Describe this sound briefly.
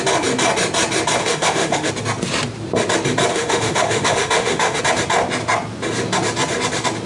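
A drawing tool rubbing on paper in fast back-and-forth colouring strokes, in runs broken by brief pauses.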